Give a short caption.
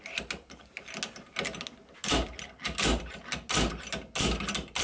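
Slam hammer pulling on a screw driven into the core of a Zeta padlock held in a vise: light metal clicks and scrapes as it is fitted.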